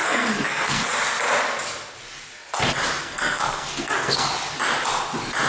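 Table tennis ball striking bats and the table in a quick series of sharp pings, about three a second, with a short lull around two seconds in before the strikes start again.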